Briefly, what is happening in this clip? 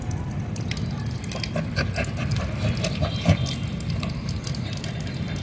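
Light pattering of water on a wet tiled floor: scattered small splashes and ticks throughout.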